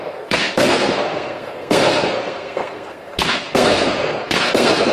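Aerial fireworks bursting one after another in the night sky: about seven sharp bangs, some in quick pairs, each trailing off.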